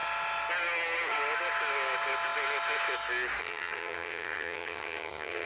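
A person's voice talking, the words mostly unclear, over a steady, even drone.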